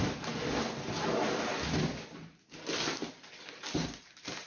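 A large cardboard box being handled as a toy dollhouse is pulled out of it: irregular scraping and rustling of cardboard with several sharp knocks.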